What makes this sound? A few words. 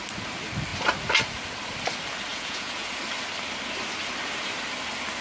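frying fish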